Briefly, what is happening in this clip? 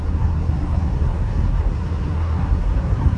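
Car cabin noise while driving.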